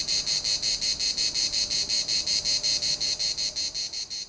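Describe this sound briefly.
A chorus of cicadas singing steadily with a fast, even pulsing.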